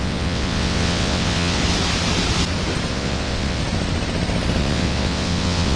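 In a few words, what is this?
boat engine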